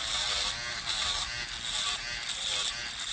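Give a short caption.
Powertec TR-150 cylinder foil shaver buzzing as it is worked over short stubble on a shaved scalp.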